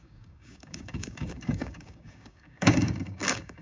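Kitchen knife sawing through a watermelon's rind, then the melon splitting open with a loud crack and thud about three seconds in.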